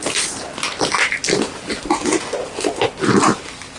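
Cardboard box and plastic-wrapped packing tape being torn and pried open by hand: a run of irregular crackles and short rips.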